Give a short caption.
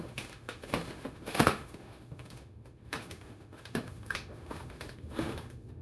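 Cardboard shipping box being opened by hand: a small knife cutting packing tape and stiff cardboard flaps being pulled and bent back, giving irregular scrapes and sharp crackles.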